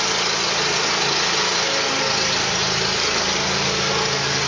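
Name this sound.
mower engine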